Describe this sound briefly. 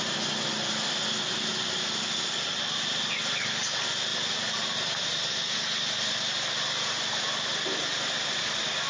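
Insects chirring in one continuous high note over a steady outdoor hiss.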